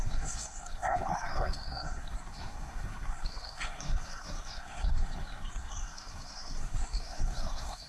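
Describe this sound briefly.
Wind buffeting the microphone in low, gusty rumbles, with small birds chirping and twittering in short repeated phrases.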